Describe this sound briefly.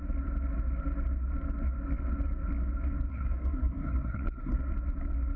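Steady, loud wind rumble on the microphone of an action camera on a moving bicycle, mixed with road noise from the tyres on the tarmac.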